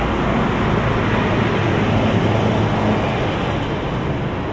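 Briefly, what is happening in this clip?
Street traffic: a motor vehicle passing close by.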